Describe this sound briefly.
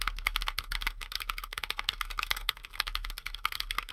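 Continuous fast typing on a QK65 R1 mechanical keyboard with Alexandrite switches and Domikey Hush keycaps, first with its aluminum plate.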